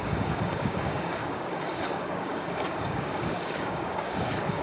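Potato and pointed gourd pieces frying in oil and spice paste in a frying pan while being stirred with a spatula: a steady sizzling hiss.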